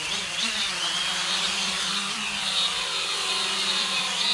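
Quadcopter's electric motors and propellers spinning up and lifting off: a steady buzzing hum whose pitch wavers up and down as the throttle is worked.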